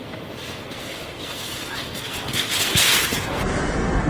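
Outdoor rushing noise of wind buffeting the microphone. It swells and grows harsher about three seconds in, then changes abruptly near the end.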